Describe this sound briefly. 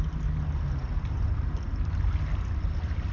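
Steady low engine hum and rumble, like a boat's engine running, over the wash of sea water.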